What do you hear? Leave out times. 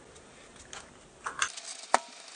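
Small clicks and knocks from a plastic switch box being set in place and screwed down onto a wooden table top with a hand screwdriver.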